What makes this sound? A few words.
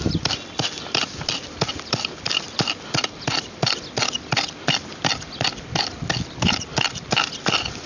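dry grass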